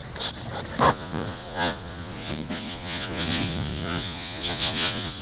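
Hand wet-sanding of a plastic headlight lens with 1500-grit sandpaper on a sanding block: faint, irregular rubbing and scraping strokes as the oxidised, hazy surface layer is cut back. A few short sprays of water from a trigger spray bottle come between the strokes.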